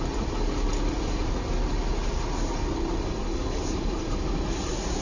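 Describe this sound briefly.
Ooty toy train of the Nilgiri Mountain Railway running: a steady, continuous rumble and rattle of the carriages on the track.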